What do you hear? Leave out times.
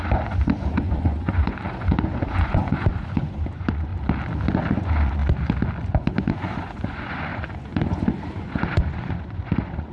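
Fireworks display.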